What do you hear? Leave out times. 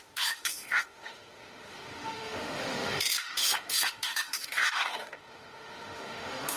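Metal spoon clinking and scraping against the salad mortar and plate in quick runs of taps as corn papaya salad is scooped out and served.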